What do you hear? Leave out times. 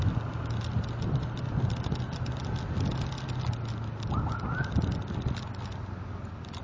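Motorcycle engine running steadily under road noise, easing off and getting quieter as the bike slows for a turn.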